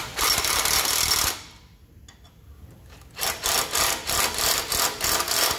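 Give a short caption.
Makita cordless impact wrench hammering in four bursts.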